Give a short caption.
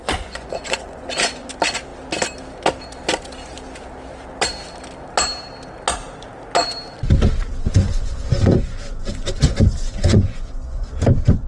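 Hammer blows on nails and log timber.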